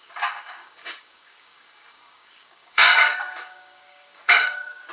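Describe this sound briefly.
Metal clanking from hands-on work on a steel concrete mixer: a few light clinks.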